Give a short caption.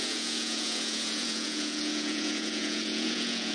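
Drag-racing cars' engines held at full throttle down the strip, a steady engine note over heavy hiss.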